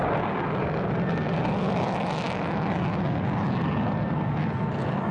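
The twin Pratt & Whitney F100 turbofans of a JASDF F-15 Eagle fighter, heard from the ground as a steady, even jet roar while the jet banks through a turn.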